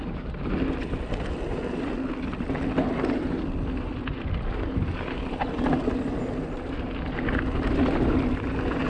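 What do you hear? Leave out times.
Hardtail mountain bike rolling fast down a dirt flow trail: knobbly tyres running over packed dirt and loose stones, swelling and fading with speed through the berms, with scattered knocks and rattles over bumps and wind rushing on the microphone.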